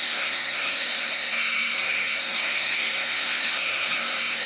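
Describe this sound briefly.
Hair dryer blowing steadily, drying the wet watercolour paint.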